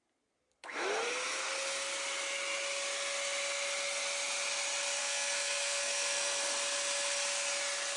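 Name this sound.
handheld vacuum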